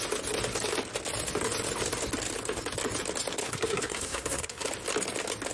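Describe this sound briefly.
Glass cullet color sorter running: a dense, rapid clatter of small broken-glass pieces clicking and rattling through the machine and dropping into plastic collection bins, over a steady machine hum.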